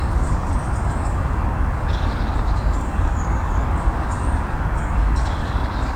Soundscapes > Other
A morning recording from Hopwas Woods, Staffordshire. Zoom F3. Stereo. EM272Z1 Mics.
ambience, birds, field-recording, forest, nature, traffic, woodland, woods